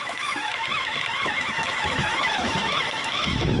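Steady wash of wind and water around a small boat at sea.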